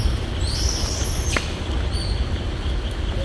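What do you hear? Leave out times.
Outdoor ambience.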